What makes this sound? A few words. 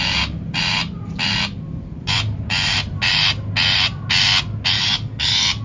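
shrike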